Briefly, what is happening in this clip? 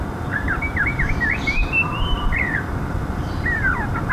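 Cucak ijo (greater green leafbird) singing continuously in quick phrases of chirps, upward-sweeping whistles and short trills, over a steady background noise.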